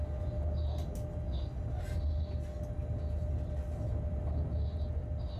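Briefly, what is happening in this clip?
Shunting locomotive running along the track, heard from inside the cab.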